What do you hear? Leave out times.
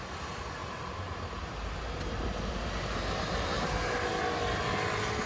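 Street traffic at an intersection: scooter and car engines passing, with a heavier vehicle's low rumble.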